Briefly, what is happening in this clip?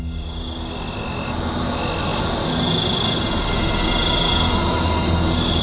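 Crickets trilling at night, several steady high-pitched trills at once.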